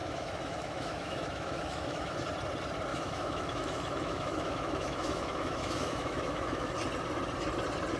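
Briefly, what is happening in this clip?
Diesel-electric locomotive running as it hauls a train of tank wagons, its engine growing steadily louder as it draws near.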